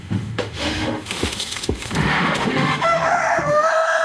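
Rooster crowing: one long call in the second half, ending on a held steady note that cuts off sharply. A few light knocks come before it.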